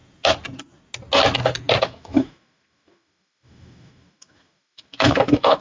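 Computer keyboard being typed on in short runs of keystrokes: one key just under half a second in, a quick run about a second in, then another short run near the end, with pauses between.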